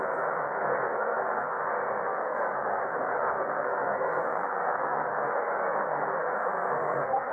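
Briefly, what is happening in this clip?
Icom IC-R71E communications receiver giving steady band hiss from its speaker while being tuned across the band.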